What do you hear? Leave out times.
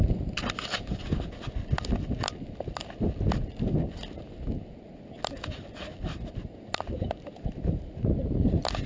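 Walking through snow with a body-worn camera: steady rumbling and rustling of clothing and wind against the microphone, with footsteps.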